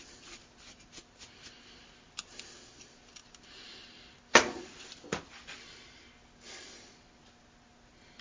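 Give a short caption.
Hands pulling old burned wiring and small metal terminal parts out of an electric motor's terminal box: scattered clicks, rustles and light metallic clinks.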